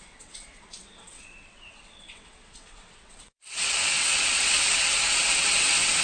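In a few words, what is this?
frying bacon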